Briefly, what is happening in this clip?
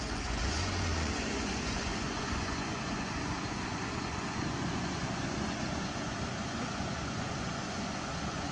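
Heavy diesel truck engines running steadily.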